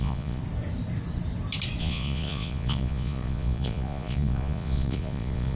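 Outdoor rural ambience: a steady high insect trill over a low background rumble, with a brief bird chirp about one and a half seconds in and a few faint clicks.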